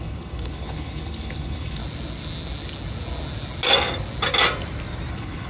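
Two short clatters of a cooking utensil against the pan on a wood stove's top, where an egg is frying, the second about a second after the first, over a steady low rumble.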